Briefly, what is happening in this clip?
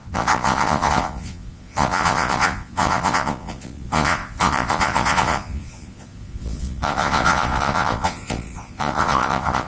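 A coin scraping the coating off a paper scratch-off lottery ticket.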